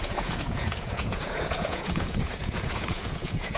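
Mountain bike rolling over a bumpy dirt trail: steady tyre and ground rumble with many quick rattles and knocks from the bike over the bumps.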